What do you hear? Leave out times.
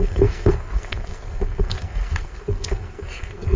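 Two people eating rice and vegetable curries with their fingers from steel plates: wet chewing and mouth smacks, and fingers mixing food on the plates, in many short irregular clicks.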